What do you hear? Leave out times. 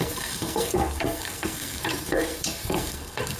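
A spatula stirring and scraping winter melon, tomato and green peas around a metal pan.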